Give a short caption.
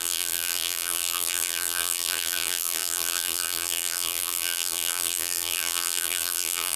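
Steady trickling and splashing of aquarium water, a dense fizzy hiss with many tiny drips and ticks and no change over time.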